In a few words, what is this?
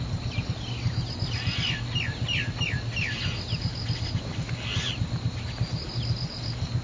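insects and birds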